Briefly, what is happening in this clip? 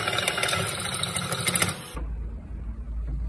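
Bosch bench drill press boring a twist drill into a metal block held in a drill-press vise: a dense rattling cut with rapid clicking.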